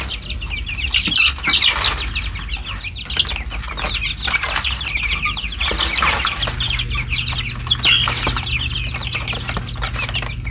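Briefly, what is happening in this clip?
A flock of young chicks peeping continuously in a high-pitched chatter while pecking at grain in a plastic feed tray, with light tapping from the pecking.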